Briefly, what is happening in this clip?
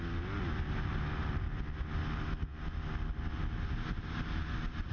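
Single-cylinder Bajaj Pulsar 200 four-stroke, a stock engine fitted with an aftermarket exhaust, running hard at racing speed as heard from on board.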